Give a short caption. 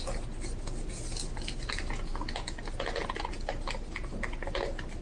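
Wooden craft stick stirring acrylic paint mix in a small plastic cup, clicking and scraping against the cup's sides.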